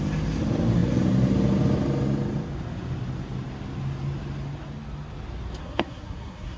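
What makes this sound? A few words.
car engine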